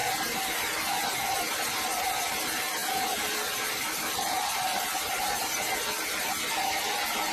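Horizontal band sawmill blade cutting lengthwise through a large timber block: a steady sawing hiss with a constant whine running through it.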